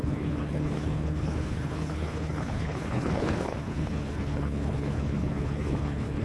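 Motorcycle engine running at a steady cruising speed while riding, with wind rushing on the microphone. About halfway through, the engine note briefly fades under a louder rush of noise, then returns.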